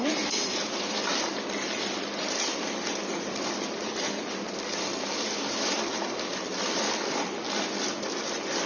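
Clear plastic packaging crinkling and rustling as it is handled and pulled off a bicycle floor pump, with many small sharp crackles.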